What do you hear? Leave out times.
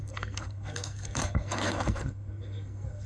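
Handling noise as pliers are drawn out of a nylon tool pouch: fabric rustling and a few light clicks of metal tools.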